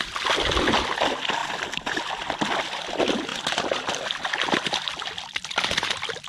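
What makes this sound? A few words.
water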